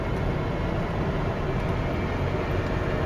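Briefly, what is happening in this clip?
Steady drone of a car driving along, heard from inside the cabin.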